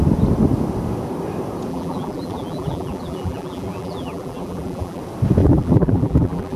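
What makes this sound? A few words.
wind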